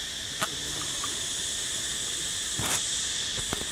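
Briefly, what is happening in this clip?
Steady high-pitched drone of insects, with a few short splashes and drips as raw pig intestines are lifted and dipped to rinse them in a shallow stream.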